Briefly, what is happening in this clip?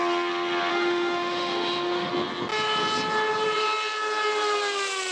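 Formula Predator's single-seater race cars with 600 cc motorcycle engines, screaming at high revs. The high, multi-toned wail falls in pitch several times as cars go by.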